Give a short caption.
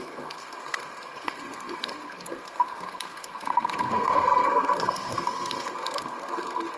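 Scuba regulator breathing heard underwater.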